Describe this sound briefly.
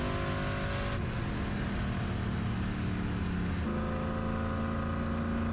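Boosted engine of an S10 drag truck accelerating, its pitch climbing in several rises with drops between them.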